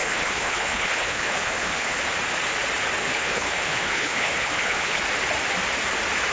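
Steady rush of flowing water in a rocky forest stream, an even hiss at a constant level.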